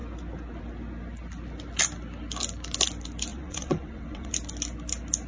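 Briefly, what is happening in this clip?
A red wrapper being peeled and picked off a small plastic toy capsule: scattered small crinkles and clicks.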